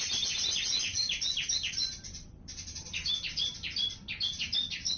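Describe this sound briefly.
Small cage birds chirping loudly in rapid runs of short, high notes.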